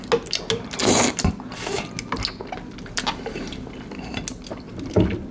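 Close-miked eating of cheesy instant noodles: noodles drawn up with melted mozzarella being slurped and chewed, giving a run of irregular mouth clicks with a short slurp about a second in.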